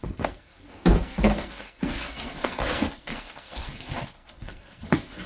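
Footsteps thudding and crunching on a wooden floor littered with boards and debris, in a small bare room, about a step a second with rustling in between.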